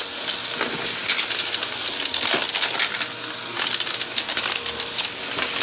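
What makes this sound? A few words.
vacuum cleaner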